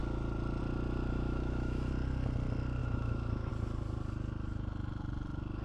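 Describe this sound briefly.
TaoTao TBR7 dirt bike's engine running under way, its pitch rising and falling with the throttle.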